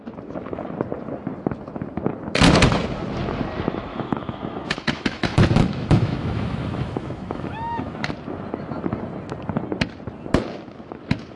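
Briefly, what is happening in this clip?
Fireworks: a steady crackle of many small pops and bangs.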